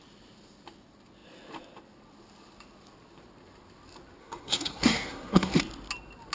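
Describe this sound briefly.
Handling noise of a GoPro camera and its mount being moved and clamped onto bicycle handlebars: scattered clicks and rattles.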